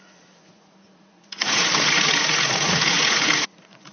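Food processor pulsed once, its blade chopping torn dried tobacco leaves for about two seconds, starting and stopping abruptly. A sharp click follows shortly after.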